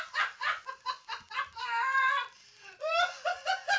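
A woman laughing hard in quick high-pitched bursts, about four a second, with a drawn-out squeal in the middle, a brief pause, then another run of laughter.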